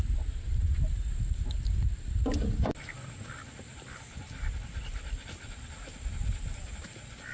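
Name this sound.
cow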